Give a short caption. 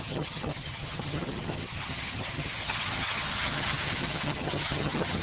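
Wind buffeting the microphone of a head-worn camera on a moving cross-country skier, a loud, steady rush with irregular scrapes and knocks from skis and poles on the snow.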